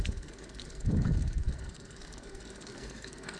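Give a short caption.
Wind rumbling on a handlebar-mounted camera's microphone as a bicycle rolls slowly along a concrete road, with a few faint clicks.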